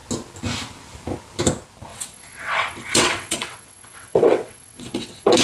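A pointed blade prying at the coil spring inside a plastic seat belt extender arm: scattered short clicks and scrapes of metal on plastic, with a louder clatter near the end.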